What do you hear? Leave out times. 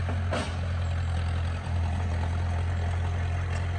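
A Komatsu D20P bulldozer's diesel engine running loud and steady as it pushes a pile of dirt and rock.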